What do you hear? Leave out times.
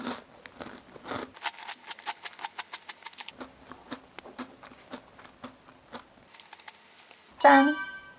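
Close-up crunching and chewing of crisp food.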